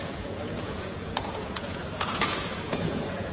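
Badminton rally: a few sharp racket-on-shuttlecock hits over the steady hubbub of an arena crowd.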